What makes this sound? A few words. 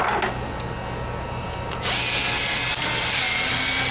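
PEX expansion tool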